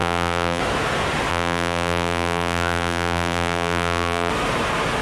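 Steady rushing-water din of an indoor waterpark: water pouring and splashing from the play structures, heard as an even, unbroken noise.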